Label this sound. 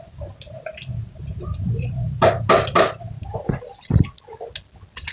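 clicks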